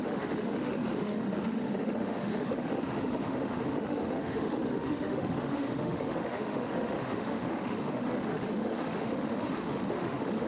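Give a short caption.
Double-stack intermodal freight cars and trailer-carrying flat cars rolling past: a steady rumble and clatter of steel wheels on the rails, with no break in the sound.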